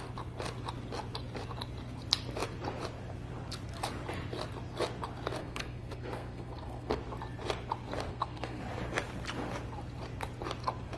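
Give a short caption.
Close-miked mouth sounds of a person eating by hand: chewing with wet smacks and crisp bites now and then. A steady low hum runs underneath.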